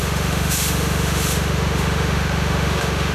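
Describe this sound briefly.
John Deere Gator 825i UTV's three-cylinder gas engine idling steadily.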